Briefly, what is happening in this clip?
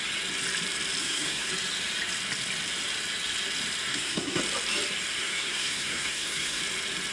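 Tap water running hard into a stainless steel sink while hands are rinsed under the stream, a loud, steady rush that starts and stops abruptly.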